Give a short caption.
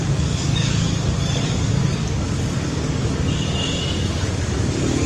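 Outdoor background noise: a steady low rumble.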